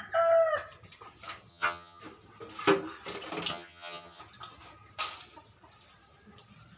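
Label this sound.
rooster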